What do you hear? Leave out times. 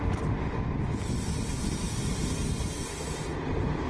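OSE intercity diesel multiple unit pulling into the station, its engine rumbling steadily. Stretches of loud hissing come and go over the low rumble.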